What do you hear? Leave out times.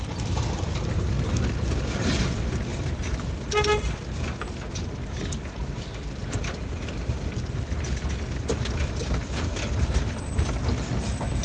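Vehicle driving on a rough dirt road, heard from inside the cab: a steady engine and road rumble with scattered knocks from the rough surface.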